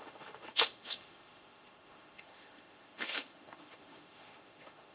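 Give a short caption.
Scattered faint crunches and clicks over a quiet background.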